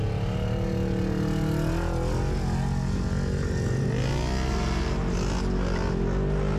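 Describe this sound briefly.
Polaris RZR 1000 UTV's parallel-twin engine heard from inside the cab: a low rumble.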